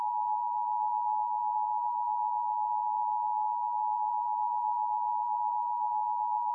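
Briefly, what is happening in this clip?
Emergency Alert System signalling tones.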